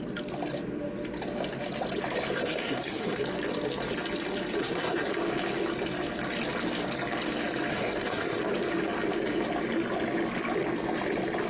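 A person urinating into a wall urinal: a steady splashing stream of liquid that starts about one and a half seconds in and stops shortly before the end.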